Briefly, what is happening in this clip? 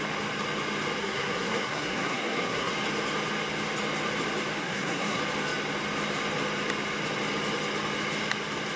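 Karara Mining magnetite ore wagons rolling steadily past at a level crossing: a continuous rumble and clatter of steel wheels on rail, heard from inside a car.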